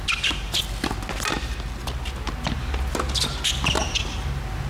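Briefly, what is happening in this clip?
Tennis ball struck by rackets and bouncing on a hard court during a rally.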